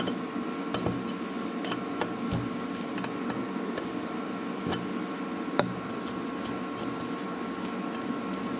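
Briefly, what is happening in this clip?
A steel combination wrench clicking and clinking on a nut welded to a broken exhaust stud as the stud is backed out of an aluminum LS cylinder head.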